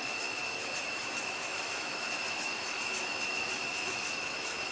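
Steady mechanical hiss with a constant high-pitched whine running through it, unchanging throughout.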